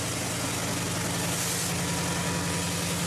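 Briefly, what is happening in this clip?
Diesel engines of a pair of CC 205 diesel-electric locomotives running steadily at a low, idling speed, a deep, even engine sound.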